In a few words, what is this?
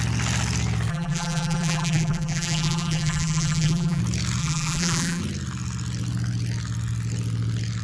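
engine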